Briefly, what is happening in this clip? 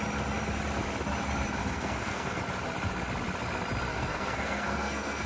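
Longtail boat engine running steadily while the boat is under way, a loud, unbroken drone.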